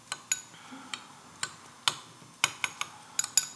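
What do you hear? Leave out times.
A teaspoon clinking and tapping against a bowl while ingredients are mixed.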